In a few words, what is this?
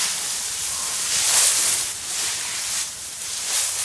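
leaves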